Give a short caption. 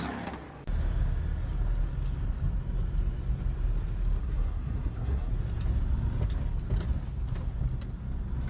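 Land Rover Discovery Td5's five-cylinder turbodiesel engine running hard under load, in pieces that change abruptly.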